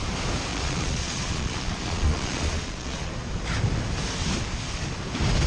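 Water rushing and splashing along the hull of a small racing prototype sailboat under way, with wind buffeting the microphone; it gets louder near the end.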